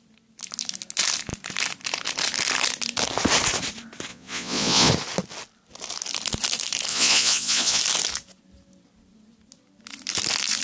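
Clear plastic eraser packaging crinkling and tearing as it is unwrapped by hand, in irregular bursts with one sharp knock about halfway through and a short pause near the end.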